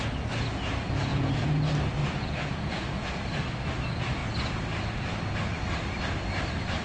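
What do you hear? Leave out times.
Union Pacific 844, a 4-8-4 Northern steam locomotive, working along with a steady rhythmic beat.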